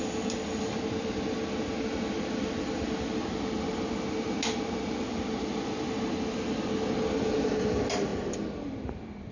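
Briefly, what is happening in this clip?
TIG220P AC/DC inverter TIG welder running with a steady hum.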